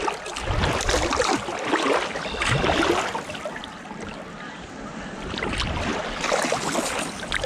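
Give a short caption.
Kayak paddling on calm water: paddle blades dipping, splashing and dripping in irregular swells.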